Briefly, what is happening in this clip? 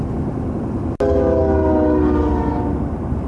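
Vehicle cabin noise while driving along a highway: engine and tyre drone.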